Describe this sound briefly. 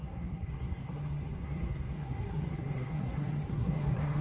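A low engine drone, growing steadily louder, as of a motor vehicle coming closer.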